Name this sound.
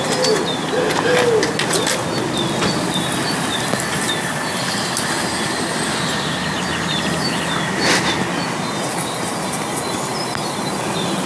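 birds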